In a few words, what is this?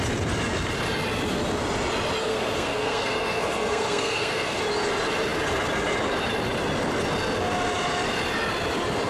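freight train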